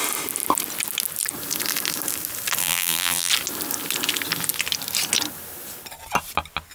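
Melted Swiss raclette cheese scraped with a long knife off a half wheel and dropped onto stir-fried pork tripe in a griddle pan: a steady crackle with many small clicks and scrapes. It eases off about five seconds in, leaving a few soft clicks near the end.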